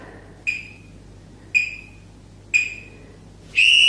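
Interval timer beeping a countdown: three short high beeps about a second apart, then one longer beep near the end, signalling the end of a 10-second hold.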